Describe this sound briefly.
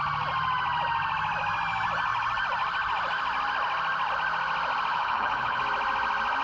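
Several fire-department emergency-vehicle sirens sounding at once and overlapping.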